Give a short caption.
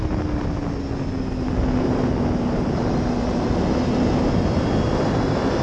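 Kawasaki ZX-6R 636's inline-four engine with an Akrapovic exhaust, ridden hard on track.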